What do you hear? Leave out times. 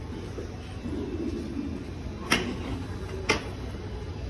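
Low steady rumble of a train standing at a station platform.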